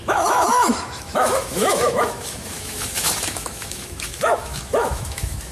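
Dog-style barking: a loud run of barks in the first two seconds, then short single barks spaced roughly half a second apart after the middle.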